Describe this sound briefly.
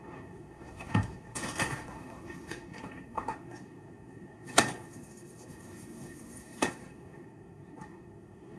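A pastry brush rubbing butter over the inside of a round metal cake pan, a continuous scratchy brushing with a few sharp knocks of the pan and utensils.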